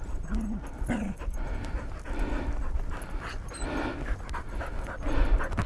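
Heavy panting breaths close to the microphone, a breathy puff every half second or so, with a few sharp steps on loose rock. The panting may be the dogs' or the hiker's own after the steep descent.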